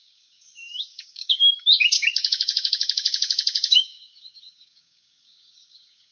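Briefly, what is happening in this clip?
Common nightingale singing.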